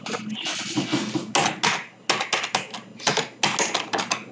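Computer keyboard being typed on: a quick, uneven run of key clicks, some fifteen keystrokes, starting about one and a half seconds in.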